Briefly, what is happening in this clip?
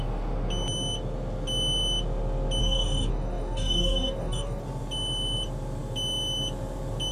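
JCB backhoe loader's engine running under load with a hydraulic whine as the machine lifts and pushes itself along on its excavator arm and front shovel in debog mode.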